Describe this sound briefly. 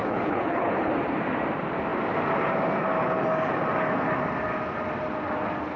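Jet engines of a departing Boeing 777 at takeoff power just after liftoff.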